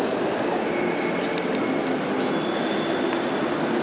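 Steady hubbub of many visitors' voices blending together, echoing in a large stone church nave.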